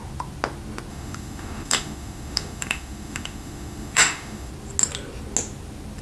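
About a dozen irregular sharp clicks and taps, spaced unevenly, the loudest one nearly four and a half seconds in.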